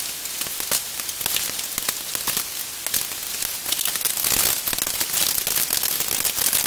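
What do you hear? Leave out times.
Small plastic model-kit parts for a hydraulic hand being handled and fitted together.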